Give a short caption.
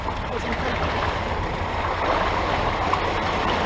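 Water rushing and splashing along a catamaran's hull and in its churning wake as the boat sails through choppy water, with a few light knocks.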